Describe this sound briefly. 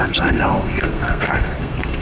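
A man whispering close into the microphone, in breathy phrases with short pauses and a few small clicks between them.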